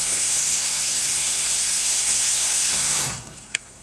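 Kitchen tap running water into a saucepan in the sink, a steady hiss; the tap is turned off a little over three seconds in, followed by two faint clicks.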